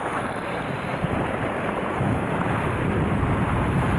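Wind buffeting the microphone over sea surf washing against shoreline rocks, a steady rushing noise whose low rumble grows heavier about halfway through.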